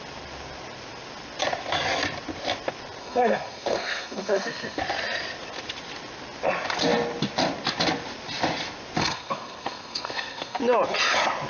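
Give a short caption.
Clicks, taps and scrapes of black card being cut on a sliding paper trimmer and handled on a cutting mat, with brief stretches of an unclear voice in between.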